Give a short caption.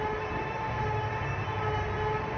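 Twin vertical-auger feed mixer wagon running, its augers turning and churning a ration of silage and straw during the final stage of mixing. A steady mechanical drone with a constant whine over it.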